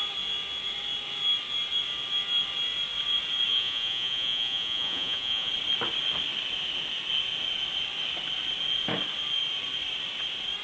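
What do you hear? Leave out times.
Mini remote-control helicopter's electric motor and rotor running with a steady high-pitched whine.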